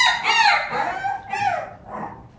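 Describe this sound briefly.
Newborn puppies whimpering and squealing: a run of short, high cries that rise and fall in pitch, several overlapping.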